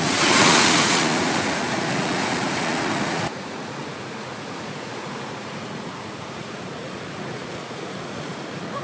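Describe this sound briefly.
Ocean surf breaking and washing over a rock ledge.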